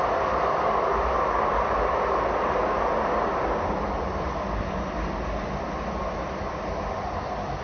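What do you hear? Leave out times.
Interior running noise of a Siemens U2 light rail car in motion.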